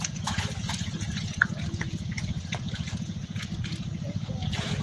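Water splashing and dripping as hands lift fish fry out of a wet net and drop them into a basin of water, with scattered small splashes and a sharper plop about one and a half seconds in.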